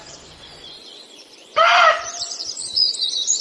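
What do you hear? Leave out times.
Female muntjac deer giving alarm barks.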